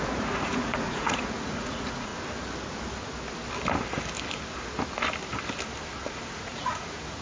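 A kitten scuffling with a fabric toy in a plastic basin: scattered light scrapes and clicks of claws and paws on the plastic as it wrestles and bites the toy. The sharpest click comes about three and a half seconds in.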